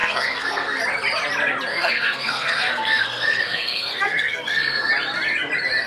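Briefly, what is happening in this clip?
Several caged white-rumped shamas (murai batu) singing at once in a songbird contest: a continuous dense mix of loud whistles, rapid trills and harsh chattering phrases, with a murmur of human voices beneath.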